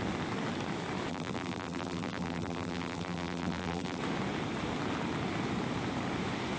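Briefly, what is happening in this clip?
Heavy double-overhead ocean surf breaking and washing up the beach, a continuous rush of noise that swells a little as waves break.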